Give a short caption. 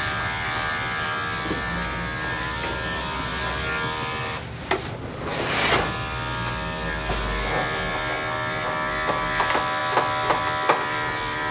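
Electric dog grooming clippers running steadily with a motor hum, shaving a dog's matted coat down short.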